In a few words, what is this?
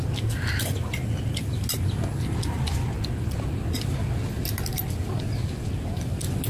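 chicken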